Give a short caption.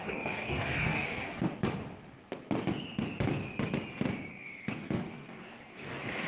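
Fireworks going off.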